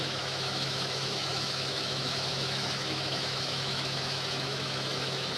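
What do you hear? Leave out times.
Tomato-onion masala simmering and sizzling in an aluminium karahi over a gas burner, a steady hiss over a steady low hum.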